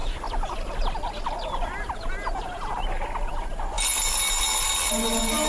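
A group of meerkats calling with many short chirps and peeps. About four seconds in, a steady ringing with several held tones cuts in suddenly and takes over.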